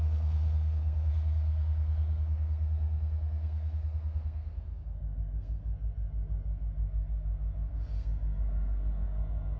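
Norfolk Southern diesel freight locomotives running: a deep, steady engine rumble from a passing freight train, changing about four and a half seconds in to a pulsing low engine throb from an approaching diesel locomotive. A short hiss comes about seven and a half seconds in.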